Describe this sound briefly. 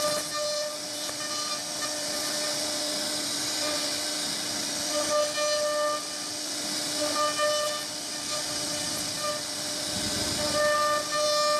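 CNC router spindle running at high speed as its bit carves a relief pattern into wood: a steady high hiss and whine, with a pitched tone that keeps coming and going as the cut changes.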